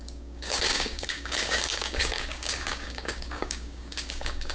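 Plastic sweets bag of Fruit Pastilles crinkling as it is handled and torn open, a dense run of crackles starting about a second in.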